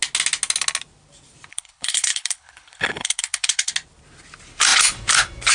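Quick runs of small plastic-and-metal clicks and rattles as the recoil spring and guide rod of an Umarex Glock 17 Gen 5 gas airsoft pistol are handled in the slide. Louder clacks follow near the end as the slide is fitted back onto the frame.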